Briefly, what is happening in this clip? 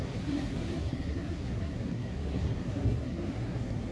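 Ocean surf breaking against a boulder shoreline, white water churning and washing through the rocks, with wind rumbling on the microphone.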